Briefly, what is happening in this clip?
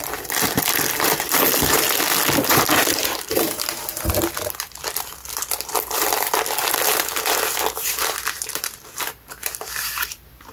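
Paper and plastic packaging being handled while a parcel is unpacked: crinkling and rustling of white slit-cut wrapping paper and clear sticker sleeves against a cardboard box, with small ticks of fingers and nails on paper.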